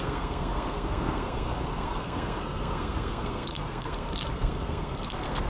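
Small clicks and taps of a hook and line being worked out of a small sheepshead's mouth by hand, bunched together about three and a half to five seconds in, over a steady low rumble of wind on the microphone.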